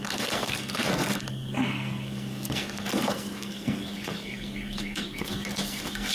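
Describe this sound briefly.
Cardboard box being slit open along its taped seam with a knife and its flaps pulled back: a run of irregular scrapes, crackles and crinkles.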